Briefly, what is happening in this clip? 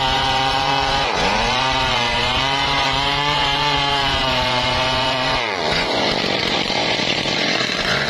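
Stihl two-stroke chainsaw at full throttle, sawing into the base of a teak trunk.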